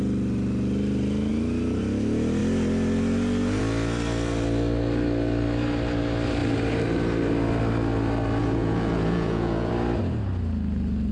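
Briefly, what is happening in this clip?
Can-Am Outlander XMR 850 ATV's V-twin engine running under throttle close by. Its pitch rises and falls a few times.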